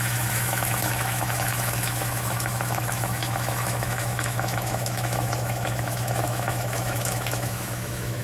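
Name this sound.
frying pan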